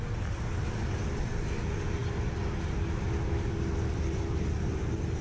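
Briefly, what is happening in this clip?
Steady low rumble of road traffic.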